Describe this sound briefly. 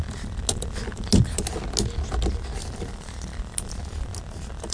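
Scattered clicks and small metal clinks of hand tools and fittings at a car's steering column.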